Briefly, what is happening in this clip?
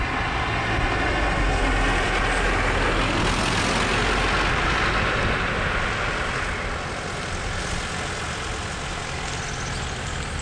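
Road traffic on a street.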